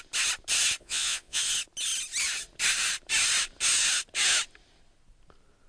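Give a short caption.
A hunter's lip squeaks, the kissing "lip smacking" used to mimic small prey and coax a coyote in.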